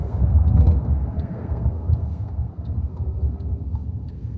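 Low rumble of a moving car heard from inside the cabin, slowly fading, with faint regular ticks over it.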